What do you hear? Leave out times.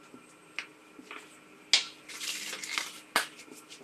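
Hands rubbing flour over a thin sheet of yeast dough and lifting and laying dough sheets on a silicone baking mat.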